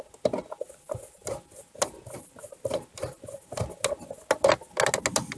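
A small screwdriver turning a screw into the plastic casing of a Canon BJC-70 printer: faint, irregular ticks and scrapes, with a quick run of louder clicks near the end.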